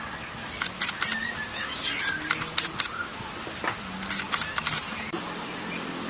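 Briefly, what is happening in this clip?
Sharp metallic clicks and taps as a power driver works against a small electric fan motor's aluminium housing.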